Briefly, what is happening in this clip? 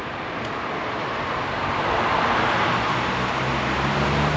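Road traffic.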